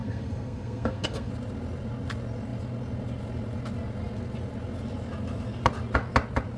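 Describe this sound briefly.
Santoku knife slicing jalapeños and mushrooms on a wooden cutting board.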